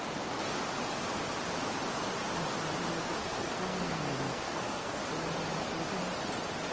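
Muddy floodwater of a swollen river rushing past: a steady, loud wash of churning water.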